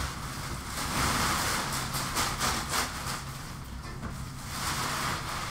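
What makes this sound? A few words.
trash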